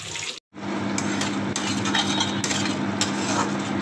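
A spatula stirring and scraping thick masala paste around a kadhai as it heats on the stove, with irregular scrapes against the pan over a gentle sizzle and a steady low hum. The sound cuts out completely for a moment just under a second in.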